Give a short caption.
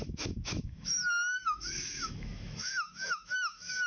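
Air blown and sucked by mouth through an MBK moped's reed valve to test the seal of its newly adjusted reed petal.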